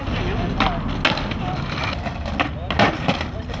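Skateboard on asphalt: a handful of sharp wooden clacks as the deck is popped and slaps the ground during a trick attempt, the loudest a little over a second in.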